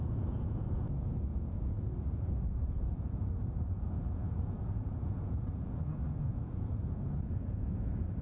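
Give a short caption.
Steady low rumble of road and engine noise from a car driving along, heard from inside the car.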